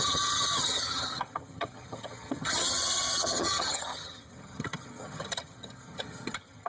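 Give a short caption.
Cordless power screwdriver backing out the cup-holder screws.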